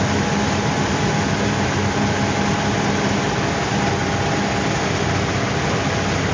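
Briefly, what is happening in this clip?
Steady drone of a Władimirec T-25 tractor's diesel engine and the Bizon Z020 combine's cutting and threshing machinery running at a constant speed while harvesting wheat, heard from the driver's seat.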